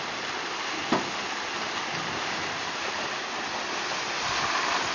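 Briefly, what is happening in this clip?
Steady rushing of water flowing down a rubbish-choked river channel.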